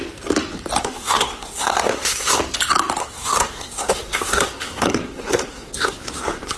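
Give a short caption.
Crushed ice being bitten and chewed.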